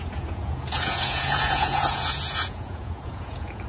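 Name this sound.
hose spray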